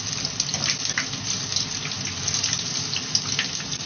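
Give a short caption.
Boiled eggs coated in gram-flour batter deep-frying in hot oil in a wok: a steady sizzle thick with small crackles and pops.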